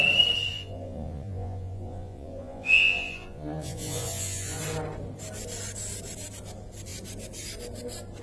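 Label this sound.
flycatcher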